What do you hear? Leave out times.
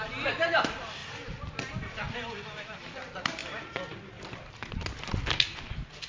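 A đá cầu (Vietnamese kicked shuttlecock) rally: irregular sharp knocks of feet striking the shuttlecock and shoes scuffing on the tiled court.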